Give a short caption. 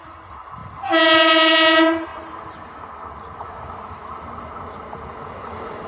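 An orange self-propelled diesel rail car sounds its horn in four blasts as it approaches.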